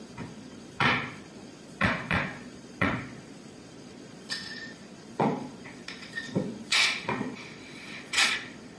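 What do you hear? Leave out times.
Knocks and clatter of wooden drawer parts being handled.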